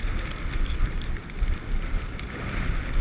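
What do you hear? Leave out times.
Wind rumbling on an action camera's microphone while skiing downhill.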